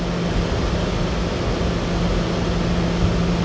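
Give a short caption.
Steady hum of an R211A subway car's ventilation and onboard equipment, with a low steady drone, while the car sits at a station.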